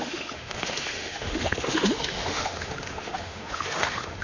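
Irregular splashing and sloshing as a hooked smallmouth bass thrashes at the surface of the water, over the steady rush of a fast-flowing creek.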